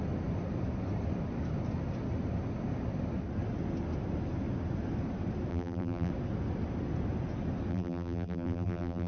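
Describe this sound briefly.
Steady low rumble inside the cabin of an Airbus A380 in cruise flight: engine and airflow noise.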